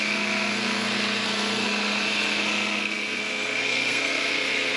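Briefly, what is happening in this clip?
Corded jigsaw running continuously as its blade cuts an outline through thick plywood. The motor note shifts in pitch and briefly dips a few times as the cut goes on.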